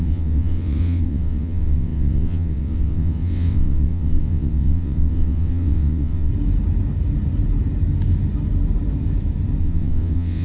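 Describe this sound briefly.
Steady low rumble of a moving train, heard from inside the locomotive cab, with a few short sharp clicks as the wheels cross rail joints and points.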